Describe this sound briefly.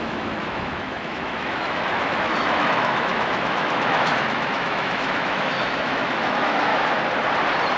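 Melbourne Metro electric suburban train pulling out of a station and accelerating away.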